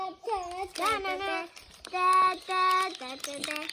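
A child's voice singing a short wordless tune, with a few notes held steady for about half a second each.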